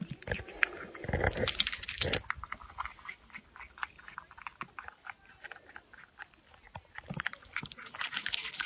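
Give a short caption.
A squirrel gnawing and crunching hazelnuts held in a hand.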